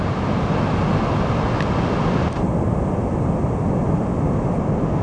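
Glacier-fed river rushing over a waterfall: a steady, even noise of white water.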